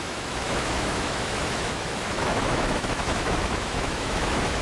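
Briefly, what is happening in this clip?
Loud, steady static hiss from the analog FPV video receiver's audio channel, recorded by the headset, dipping briefly a few times. No motor or propeller tone comes through it.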